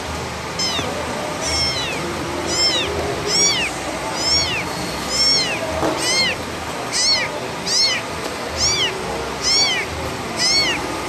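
A very young kitten meowing over and over, about thirteen thin, high mews that each rise and fall in pitch, spaced a little under a second apart, starting about half a second in: a kitten calling for its mother.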